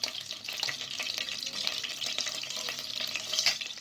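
Chopped garlic sizzling and crackling in hot oil, a dense patter of small pops with one louder pop near the end.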